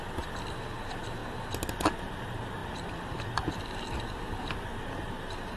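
A few sharp computer mouse clicks, with a quick cluster about two seconds in and single clicks later, over a steady low hum of room noise.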